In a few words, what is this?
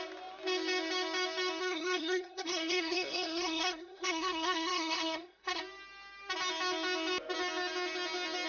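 vehicle horn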